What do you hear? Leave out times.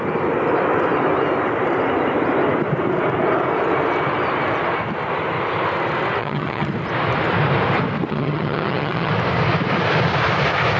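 Boeing 787 Dreamliner's twin turbofan engines running on a landing.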